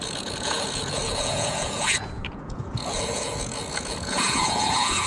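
Fishing reel drag clicking and buzzing steadily as a large fish pulls line off the spool, with a short break about halfway.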